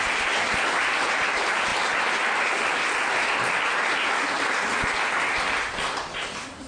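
Audience applauding, a steady clapping that dies away about six seconds in.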